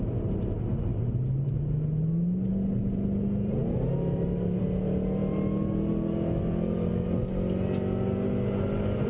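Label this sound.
car engine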